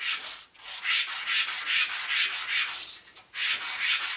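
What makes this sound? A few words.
sandpaper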